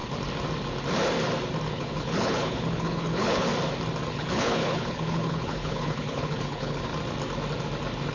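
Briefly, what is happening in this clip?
Lotus Elise GT1's 5.7-litre Corvette V8 idling during its warm-up.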